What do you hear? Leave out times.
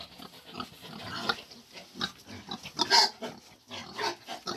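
A sow and her two-day-old piglets calling.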